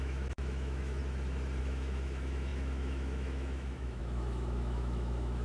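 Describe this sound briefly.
Steady mechanical hum of an aquarium's internal filter pump, with a hiss of moving water.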